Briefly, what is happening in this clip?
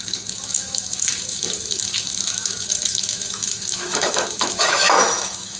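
Fermented rice-and-urad batter for punugu frying in hot oil in a pan: a steady sizzle that starts suddenly as the batter drops in.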